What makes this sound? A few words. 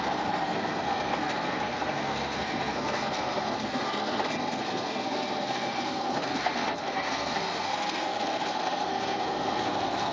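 truck engine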